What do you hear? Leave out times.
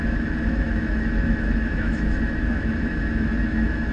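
Cessna 208B Caravan's Pratt & Whitney PT6A turboprop running at taxi power, heard inside the cockpit: a steady high turbine whine over a low propeller drone and rumble.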